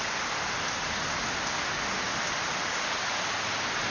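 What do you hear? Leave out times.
Steady rain falling, with a sharp tick now and then from a drop striking close by.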